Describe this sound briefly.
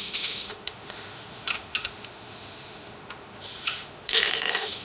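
Metal hand tools clicking and rattling against the rocker arm hardware of a Kohler V-twin while its valve clearance is set.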